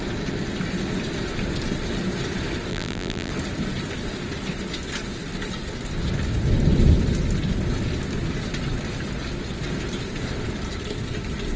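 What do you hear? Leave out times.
Heavy rain falling steadily during a thunderstorm.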